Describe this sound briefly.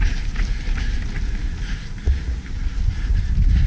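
A runner's quick, even footfalls on pavement, heard from a camera worn by the runner, over a low rumble of wind and jostling on the microphone.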